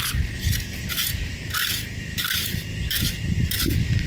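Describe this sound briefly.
Sand and soil being scraped away by gloved hands along the edge of concrete pavers.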